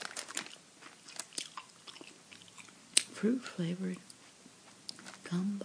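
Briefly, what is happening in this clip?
Bubble gum chewed close to the microphone.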